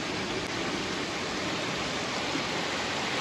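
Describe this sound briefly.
A river full of water rushing steadily.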